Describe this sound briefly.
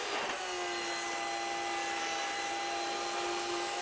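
Hoover WindTunnel upright vacuum cleaner switched on: a couple of light clicks.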